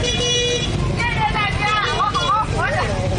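Motorcycles idling in a group with a steady low rumble. A horn sounds for about a second near the start, then voices call out over the engines.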